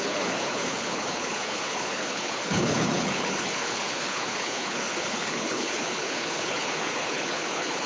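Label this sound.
workshop noise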